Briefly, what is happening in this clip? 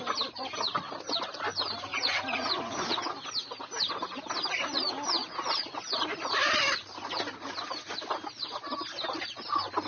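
A flock of chickens clucking and squawking as they crowd together feeding.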